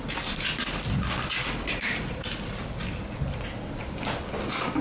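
Close-up eating noises: chewing a mouthful of Big Mac and fries, with irregular short crackles and rustles from the paper burger wrapper and fries box being handled.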